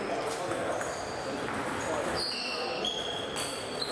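Table tennis balls clicking on tables and bats in a large hall, over a steady background murmur of voices, with several short high squeaks from about a second in.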